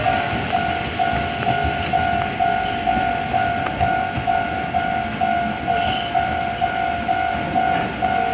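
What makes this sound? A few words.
level crossing alarm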